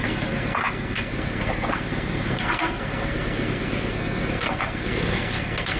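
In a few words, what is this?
clay pots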